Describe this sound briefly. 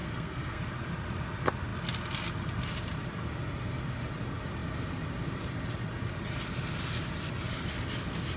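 Steady low hum inside a car.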